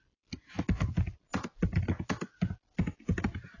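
Typing on a computer keyboard: a quick, irregular run of keystrokes that starts about half a second in.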